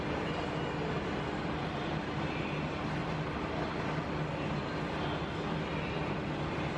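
Powered bead roller running steadily, a constant electric-motor hum and rumble as a sheet-steel panel edge is fed through its rollers.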